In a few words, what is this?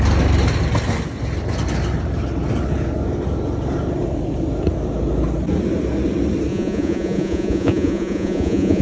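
aircraft turbine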